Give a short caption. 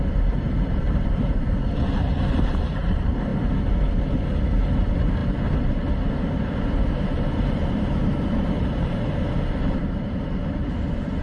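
Motorcycle engine running under heavy wind and road noise.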